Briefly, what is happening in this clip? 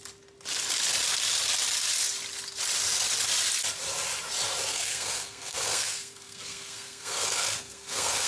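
Crisp fried dough strips being crushed and rubbed by hand in a glazed clay platter.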